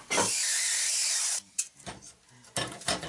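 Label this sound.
wood knocks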